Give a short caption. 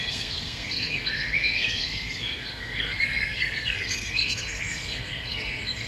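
Many wild birds chirping and calling at once, a dense chorus of short chirps and trills with a thin steady high tone behind them.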